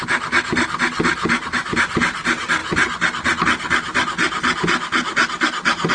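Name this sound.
fret saw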